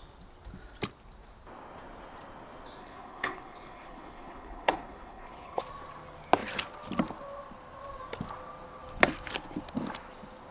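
A wooden spoon knocking and scraping against a cast-iron pot and an enamel bowl as chunks of meat and vegetables are spooned into the pot: a string of sharp, irregular knocks.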